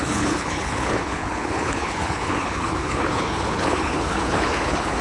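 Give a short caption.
Outdoor traffic ambience: a steady rumble of wind on the microphone and distant road traffic.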